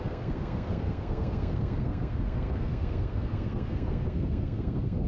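Surf breaking and washing up a sandy beach, with wind buffeting the microphone in a steady rumble.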